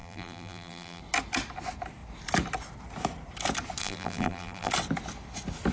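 Irregular light metallic clicks and taps of an Allen key working a small bolt as it is threaded in by hand, the sharpest click about a second in, followed by many small ticks.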